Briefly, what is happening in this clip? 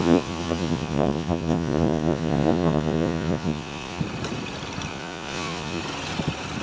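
Motorcycle engine running while riding down a street, under gusty wind buffeting on the microphone that comes and goes in irregular low rumbles.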